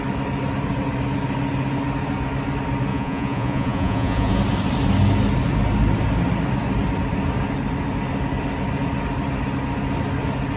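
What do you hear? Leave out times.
Muni articulated city bus standing stopped and idling.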